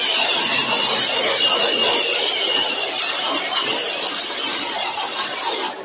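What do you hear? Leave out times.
Small wheeled robot driving across a tiled floor: a steady, gritty whir of its small electric drive motors and wheels rolling on the tiles.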